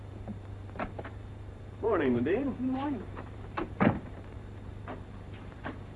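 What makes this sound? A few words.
footsteps, door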